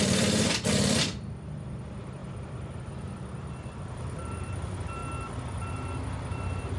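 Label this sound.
impact wrench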